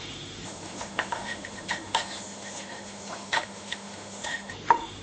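Wooden spatula knocking and scraping against a nonstick frying pan while chopped parotta, onion and capsicum are stirred: a handful of irregular light knocks.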